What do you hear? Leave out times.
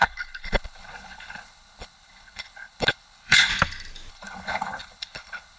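Airsoft pistol shots with BBs striking a clear polycarbonate protective sheet over a GoPro: three sharp cracks, the first two each followed a moment later by a lighter click, with handling rustle in between.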